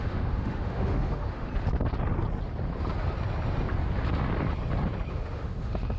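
Wind buffeting the microphone during a paraglider flight: a heavy, uneven rumble that swells and eases with the gusts.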